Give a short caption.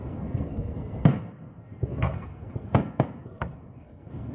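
Aerial fireworks shells bursting in a display.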